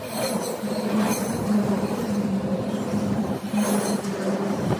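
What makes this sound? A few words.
freight train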